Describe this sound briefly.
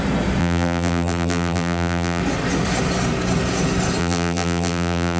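Kobelco SK200 hydraulic excavator's diesel engine running steadily under working load.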